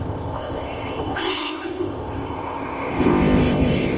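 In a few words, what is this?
train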